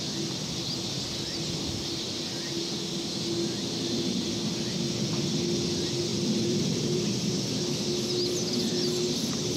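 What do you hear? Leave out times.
A steady chorus of insects, with a rapid pulsing high trill at times, over the faint, slowly growing rumble of a twin-engine jet airliner passing high overhead.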